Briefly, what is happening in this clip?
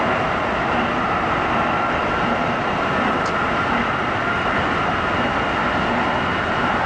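Tsukuba Express commuter train running at speed, heard from inside the carriage: a steady rush and rumble of wheels on rail, with a faint steady whine over it.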